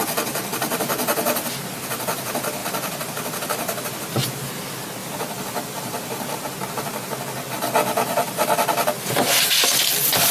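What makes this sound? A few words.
pencil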